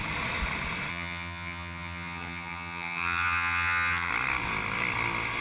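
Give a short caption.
Racing ATV (quad) engine heard up close from on board, revving and backing off again and again with the throttle as it is ridden hard over rough trail.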